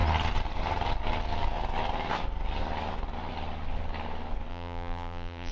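A motor vehicle's engine running steadily, starting abruptly.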